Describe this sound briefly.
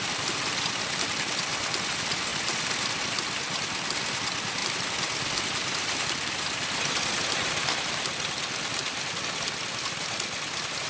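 Old Kubota ND15 horizontal water-cooled single-cylinder diesel engine (15 hp) running steadily.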